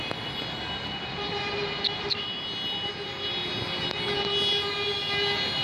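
A long, steady horn-like tone held for about four seconds over a continuous rushing background noise, with two short sharp ticks near the middle.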